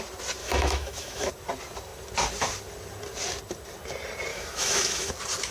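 Cardboard board-game box lid being lifted off and handled: a dull knock about half a second in, a sharper click a couple of seconds later and a few light taps, then a soft rustle of paper near the end as the rulebook is picked up.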